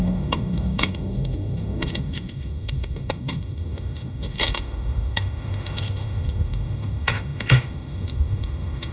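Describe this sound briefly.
Small metallic clicks and taps of a precision screwdriver and tweezers working on a smartphone's screws, connectors and internal parts as it is taken apart.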